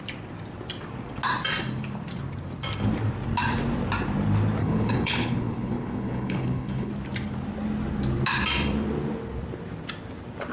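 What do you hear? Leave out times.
Metal forks and spoons clinking and scraping against plates during a meal: scattered sharp clinks.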